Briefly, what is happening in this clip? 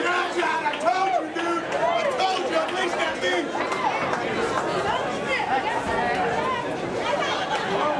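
Crowd of many people talking at once, overlapping chatter at a steady level with no single voice standing out.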